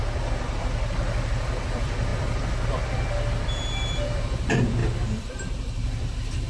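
Diesel railcar idling with a steady low engine hum, and a single loud clunk about four and a half seconds in.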